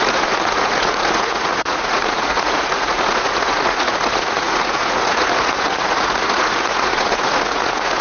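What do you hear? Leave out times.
Steady rain falling, an even hiss that keeps on without a change.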